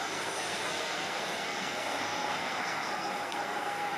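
ATR 72-500's twin Pratt & Whitney Canada PW127 turboprops at takeoff power during the takeoff roll: a steady rush of engine and propeller noise, with a steady high whine coming in about a second in and holding.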